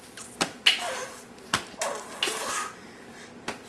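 A few sharp clicks or taps, spaced irregularly, with brief faint vocal sounds between them.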